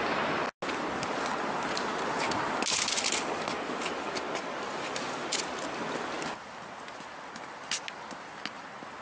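Steady outdoor street noise at night, an even hiss with a few scattered clicks and scrapes; it becomes noticeably quieter about two-thirds of the way through.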